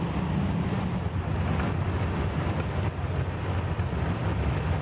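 Antique tractor engines running as a line of tractors drives slowly past, the nearest an Oliver pulling a planter: a steady, loud, low rumble.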